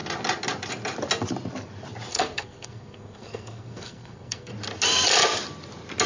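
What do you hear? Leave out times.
Light metallic clicks and rattles as the sheet-metal side cover of a Toyota Camry hybrid battery pack is worked onto its studs by hand.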